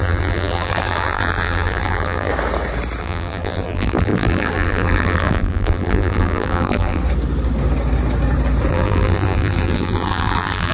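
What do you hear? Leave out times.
Electric model train running on its track.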